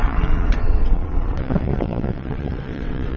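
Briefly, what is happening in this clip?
Car interior noise while driving: a steady low rumble of engine and tyres on the road.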